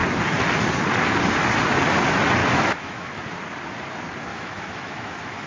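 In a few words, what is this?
crowd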